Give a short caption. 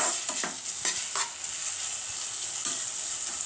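Elephant apple pieces sizzling in oil in a non-stick pan.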